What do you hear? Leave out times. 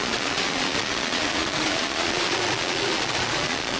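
Several NASCAR stock cars' V8 engines racing past on the circuit, a loud, steady engine noise with pitches sliding up and down as the cars accelerate and pass.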